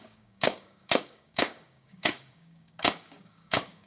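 Tippmann Alpha Black paintball marker firing seven sharp shots in a quick, slightly uneven series, about two a second.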